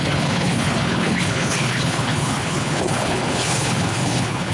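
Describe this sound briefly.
A motor engine running steadily at a low, even pitch.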